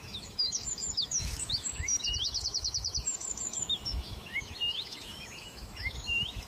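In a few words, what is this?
birds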